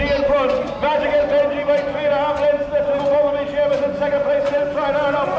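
A man's race commentary calling the greyhound race over the stadium loudspeakers, with a steady hum underneath.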